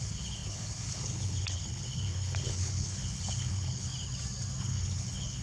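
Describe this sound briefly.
Insects in tropical forest: a steady high drone with repeated short chirps over it, and a low rumble underneath.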